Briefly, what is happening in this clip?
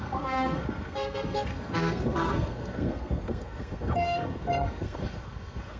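Vehicle horns sounding several times over the low rumble of engines driving past.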